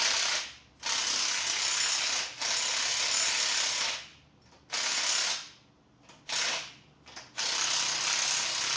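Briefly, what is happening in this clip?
Power ratchet running in short bursts, about a dozen on-off runs of varying length with pauses between, as the rocker arm nuts of an engine's cylinder head are spun loose.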